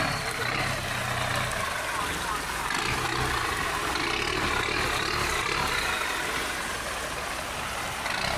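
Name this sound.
boat engine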